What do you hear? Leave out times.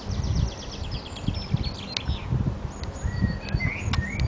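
Small songbirds singing.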